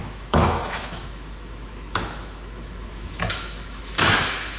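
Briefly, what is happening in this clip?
Luxury vinyl flooring planks being handled and set down on a granite countertop. About six separate sharp clacks and knocks.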